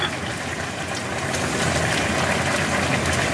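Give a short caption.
A loud, steady rushing hum with a low drone, like a kitchen fan or appliance running.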